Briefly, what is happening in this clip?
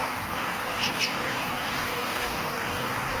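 Bees buzzing low over the pond's water with a steady hum, broken by a few short, sharp clicks and taps.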